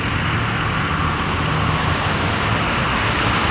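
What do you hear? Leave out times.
Street traffic.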